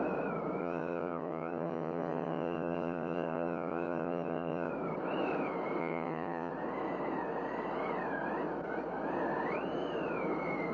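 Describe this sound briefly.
Heavy rain pouring steadily, with a thin high tone that wavers up and down in pitch throughout.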